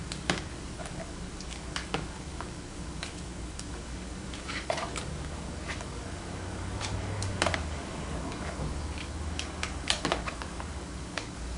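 Irregular sharp clicks and snaps of a wire lead being tapped on and off a car battery terminal, sparking as it briefly powers a seized electric fuel pump to work its stuck motor loose.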